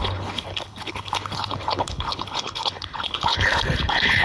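A Boston terrier lapping water from a collapsible bowl: a faint, quick, irregular run of wet tongue clicks.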